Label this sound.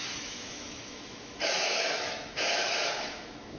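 train air brakes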